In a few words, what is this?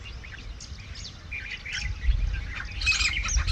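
birds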